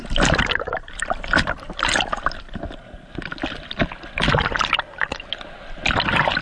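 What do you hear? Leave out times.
Water sloshing and gurgling around a GoPro as the swimmer moves through the water, with many irregular splashes and knocks.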